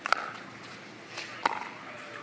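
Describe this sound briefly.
Pickleball paddles striking a plastic ball in a rally.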